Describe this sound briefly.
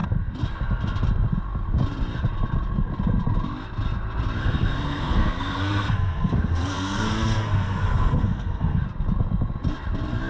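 1983 Yamaha IT 250's two-stroke single-cylinder engine being ridden hard.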